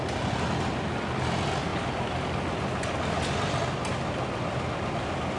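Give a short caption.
Several vintage farm tractor engines running steadily.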